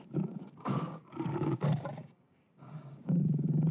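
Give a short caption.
A run of animal sounds: first scattered clicks and rustles with a few short high peeps from a goose and goslings foraging.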